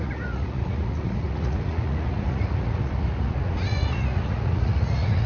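Outdoor ambience: a steady low rumble, with a short high-pitched call about three and a half seconds in and fainter high calls shortly after.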